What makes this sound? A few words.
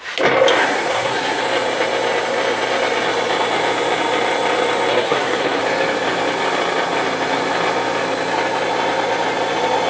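surface grinder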